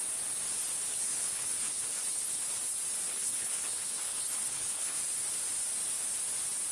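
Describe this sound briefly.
Electric welding arc hissing and crackling steadily as a long bead is run on the steel propane tank.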